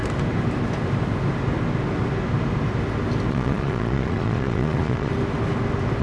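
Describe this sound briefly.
Airbus A330-300 cabin noise while the airliner taxis: a steady rumble and hiss with a constant low hum.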